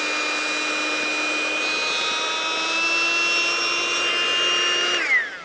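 Exped Widget battery-powered pump inflating a sleeping pad, its small fan motor running with a steady whine. The pitch rises a little partway through, then the motor spins down and stops near the end as the pad is full.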